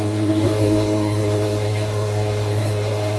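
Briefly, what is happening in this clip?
A steady machine hum with several constant tones, unchanging throughout.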